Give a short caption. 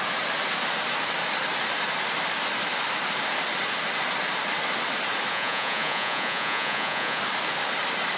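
Waterfall pouring as a wide curtain over a stone wall and splashing onto rocks below.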